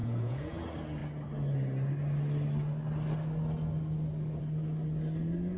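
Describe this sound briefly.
2019 Yamaha GP1800R WaveRunner's engine running under way. Its pitch dips and rises a few times with the throttle.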